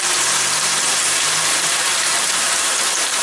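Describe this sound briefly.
Battered chicken strips deep-frying in a pan of hot oil.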